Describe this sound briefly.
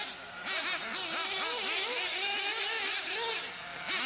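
Small two-stroke glow engines of 1/8-scale nitro RC buggies, a Kyosho MP9 Inferno and a Losi, revving and backing off as they lap. More than one engine is heard at once, with a high whine whose pitch rises and falls constantly.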